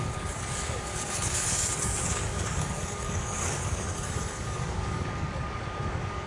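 Outdoor rumble of wind buffeting the microphone, under a faint steady hum. About two seconds in, and briefly again near four, comes the hiss of a giant-slalom racer's skis scraping on hard-packed snow through the turns.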